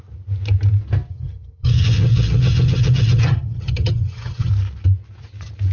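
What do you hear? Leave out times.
Juki DDL-555 industrial straight-stitch sewing machine stitching through thick webbing straps in stops and starts, with a steady hum and rapid needle chatter while it runs.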